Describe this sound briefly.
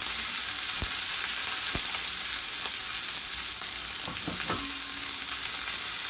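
Filet mignon steaks and serrano chilies searing in hot oil in a nonstick frying pan: a steady sizzle with many small pops and crackles.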